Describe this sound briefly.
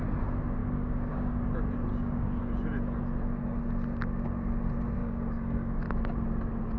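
Car engine and road noise heard from inside the cabin while driving.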